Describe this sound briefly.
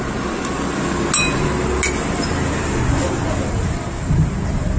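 A steel spoon clinking against glass bowls while papaya pieces are scooped and dropped into a cut-glass serving bowl. There are about seven separate clinks at uneven intervals, some ringing briefly.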